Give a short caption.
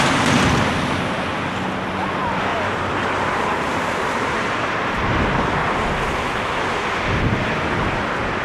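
Boeing 787-8 airliner's twin jet engines at takeoff thrust during the takeoff roll.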